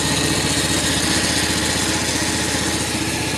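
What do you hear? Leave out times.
Small engine running steadily at an even speed, the power unit of a small bitumen sprayer.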